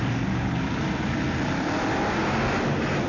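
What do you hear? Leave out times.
Monster truck engine revving hard as the truck drives across the dirt arena floor.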